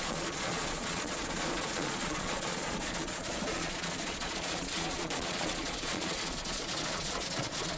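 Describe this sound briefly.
Hailstones pelting a car's roof and windscreen, heard from inside the car: a loud, dense, steady clatter of countless small hits.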